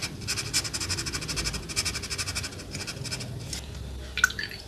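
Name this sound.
scrubbing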